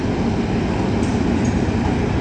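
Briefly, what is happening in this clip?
Class S11 diesel multiple unit pulling slowly out of the station, its wheels clacking over rail joints and points in an uneven rhythm over a steady engine rumble and hum.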